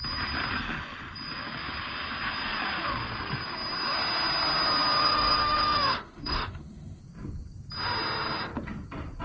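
Snap-on cordless drill running a bit into a wooden frame: one long run of about six seconds with the motor's pitch wavering, then it stops and a few shorter bursts follow.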